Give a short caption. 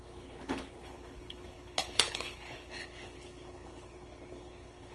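Irregular metal clinks and knocks of utensils and vessels against a large aluminium cooking pot as soaked rice is added to the chicken biryani masala.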